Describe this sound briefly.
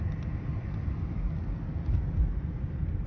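Steady low rumble of a car on the move: engine and road noise heard from inside the moving car.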